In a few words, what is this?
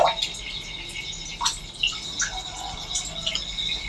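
room tone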